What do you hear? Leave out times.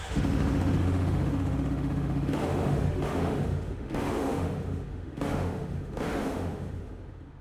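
KTM 450 single-cylinder four-stroke supermoto running through a freshly fitted FMF slip-on silencer, held on by a single screw for a sound test.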